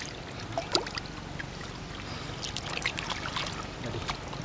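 Shallow muddy water sloshing as a fishing net is hauled through it by hand, with a few small splashes scattered through.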